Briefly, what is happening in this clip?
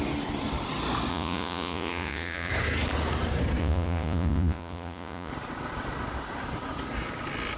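Road traffic: several vehicles pass one after another, each rising and fading, over a low rumble of wind on the microphone.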